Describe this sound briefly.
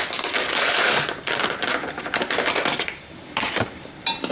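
A packet of dry onion soup mix rustling as it is shaken out into a glass bowl.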